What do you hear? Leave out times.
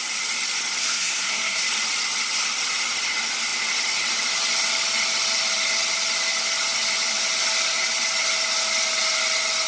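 Horizontal band sawmill running.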